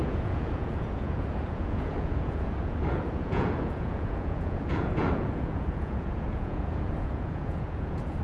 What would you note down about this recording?
Under the Williamsburg Bridge. NYC, zoom h6